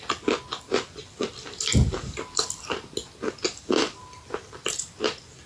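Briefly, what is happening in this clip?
Biting and chewing a hard lump of Akbulak chalk.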